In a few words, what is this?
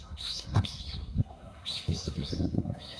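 birds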